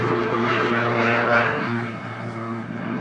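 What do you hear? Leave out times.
Another propeller-driven light airplane's engine running close by, its pitch sliding steadily downward as it goes past.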